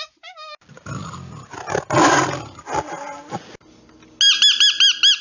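A macaque's quick run of high squeaks, then a tiger's rough roar, loudest about halfway through. Then a rapid string of clear, arching bird calls, several a second, which stops briefly and starts again near the end.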